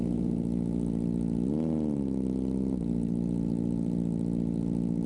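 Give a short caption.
Kawasaki ZX-4RR's inline-four engine under way on a race track.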